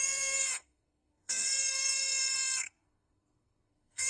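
Deer bleating: three separate calls, each held at a steady pitch and dipping slightly at its end. The middle call lasts longest, and the third starts about four seconds in.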